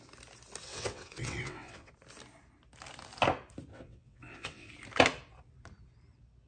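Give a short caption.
Rummaging through surgical instruments: a crinkling rustle of handled material, with three sharp knocks.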